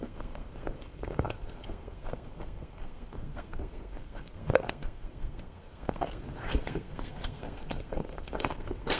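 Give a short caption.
Close-miked biting and chewing of a soft rolled crepe cake, heard as irregular mouth clicks all through, with a few louder bites.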